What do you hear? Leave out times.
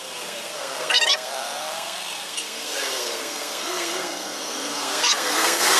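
Tour buses sounding their multi-tone basuri telolet horns.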